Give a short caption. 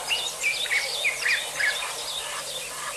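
Several birds calling and chirping in quick, overlapping phrases over a steady background hiss and low hum.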